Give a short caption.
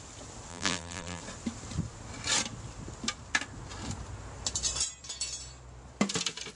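Lumps and pellets of water-quenched aluminium clinking and clattering onto concrete as they are shaken out of a metal container, with knocks of the container itself.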